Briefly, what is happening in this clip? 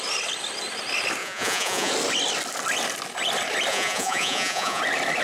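Arrma Senton 3S BLX RC short course truck driving through mud and puddles. Its brushless motor whines up and down with the throttle, over tyres spraying water and mud, in surges with brief lulls.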